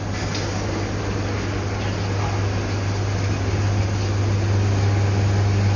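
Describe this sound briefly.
Hobart commercial undercounter dishwasher.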